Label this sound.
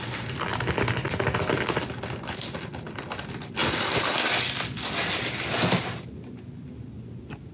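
plastic bag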